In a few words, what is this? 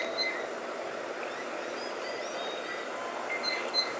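birds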